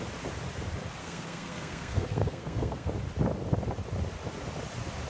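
Big Pacific surf breaking and washing foam around a concrete jetty and rocks, a continuous rushing wash. Wind gusts buffet the microphone throughout.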